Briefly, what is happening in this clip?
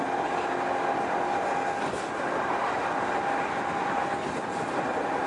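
Kintetsu 2430 series electric train running at speed, heard from inside the car: steady rolling noise with a continuous high whine.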